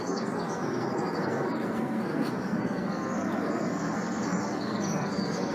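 A bird singing a long run of quick, high, falling chirps, over a steady low rumble of outdoor background noise.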